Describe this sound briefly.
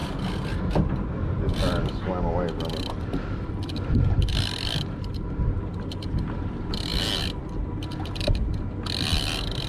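Fishing reel winding line in on a big fish under load, a run of mechanical clicking and grinding over a steady low rumble.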